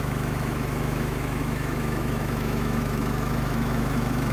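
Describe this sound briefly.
Kohler gasoline engine of a Clarke model 50 portable bandsaw mill running steadily.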